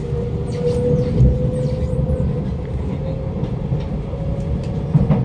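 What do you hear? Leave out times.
Inside a Kawasaki Nippon Sharyo C751B metro train pulling away from a station: the traction motors' whine rises in pitch as the train gathers speed, and a higher whine climbs slowly later on. Steady wheel-and-rail rumble runs underneath, with scattered clicks and a couple of knocks from the track.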